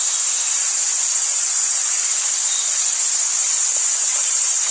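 Insects chirring in very high-pitched bouts about a second and a half long, coming back roughly every two seconds, over a steady high hiss.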